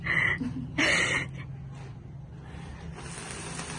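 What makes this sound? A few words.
sparkler candle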